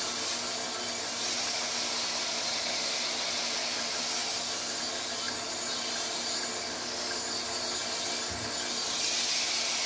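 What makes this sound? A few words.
belt sander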